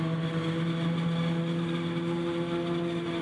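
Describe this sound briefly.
Claas Jaguar 950 self-propelled forage harvester running steadily under load while chopping maize: a steady engine drone over a dense rushing noise.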